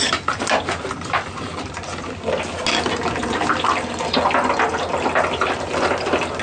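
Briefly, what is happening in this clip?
Scattered clicks, clunks and knocks of a Honeywell gas control valve being spun off a water heater tank and the replacement threaded on by hand.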